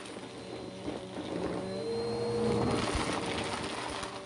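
Bissell Power Force Helix upright vacuum cleaner running over carpet, its motor humming steadily with a faint high whine. Crackling and rattling come from debris being picked up, and the sound grows louder about halfway through.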